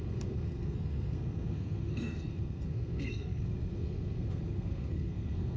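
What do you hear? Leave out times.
Cabin rumble of a Boeing 747-8i on short final, heard from a window seat over the wing.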